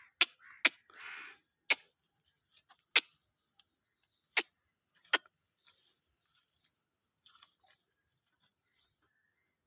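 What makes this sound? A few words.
clicks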